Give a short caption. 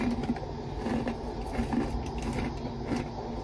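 Plastic snack bag crinkling as it is handled, with irregular sharp crackles over a steady low rumble.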